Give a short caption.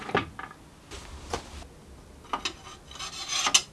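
Aluminium T-track being set into and slid along the miter slots of a cast-iron router table top.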